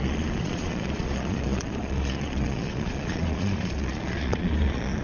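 Steady low outdoor rumble and hiss while walking along a street, with a couple of faint clicks.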